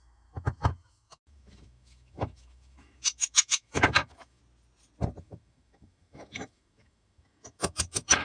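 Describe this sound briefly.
Old vise's iron parts handled and set down on a metal workbench.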